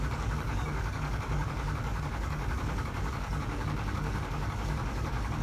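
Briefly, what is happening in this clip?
Small diesel shunting locomotive's engine running close by as the loco moves along, a steady low pulsing.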